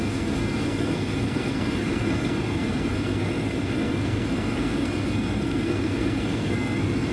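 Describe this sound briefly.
Steady cabin drone of a Boeing 737-800's CFM56-7B turbofan and rushing airflow, heard from a window seat beside the engine during the approach descent, with several faint steady tones over it.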